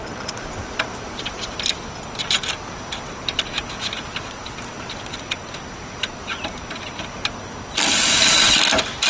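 Scattered light metallic clicks and ticks of solar-panel mounting hardware being handled at the rail, then a cordless power driver runs in two short, loud bursts near the end, driving down the top end clip that holds the squared module to the rail.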